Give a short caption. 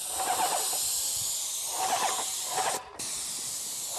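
Graco Magnum ProX17 airless spray gun spraying wood stain: a steady high hiss in long passes.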